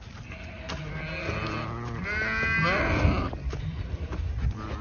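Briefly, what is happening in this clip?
Zwartbles ewes bleating: several overlapping calls.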